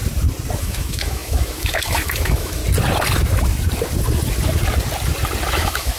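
Wind rumbling on the microphone, with splashes and drips of water as a wet cast net is drawn up out of a muddy pool; the splashing is strongest about three seconds in.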